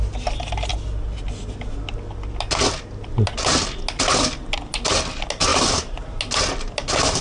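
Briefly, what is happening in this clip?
Toy remote-control car being switched on and test-run by hand. Scattered clicks.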